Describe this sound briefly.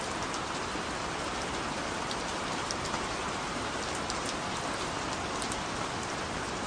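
Steady rain: an even hiss of falling rain with scattered sharp taps of single drops.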